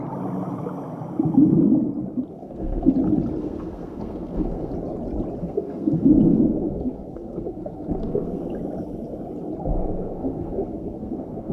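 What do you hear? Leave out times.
Muffled underwater ambience.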